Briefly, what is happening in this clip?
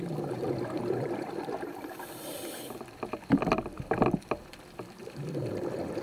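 Scuba diver breathing through a regulator underwater.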